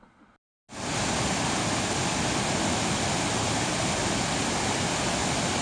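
Water spilling over a low river weir into a rocky pool: a loud, steady rush that starts abruptly about a second in.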